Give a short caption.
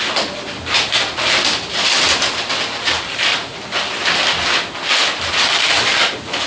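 Parchment paper and plastic sheeting rustling and crinkling as they are folded and smoothed by hand, in a string of short, irregular swishes.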